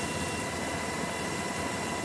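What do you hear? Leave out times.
Helicopter turbine and rotor noise: a steady, unchanging rush with a constant high whine over it.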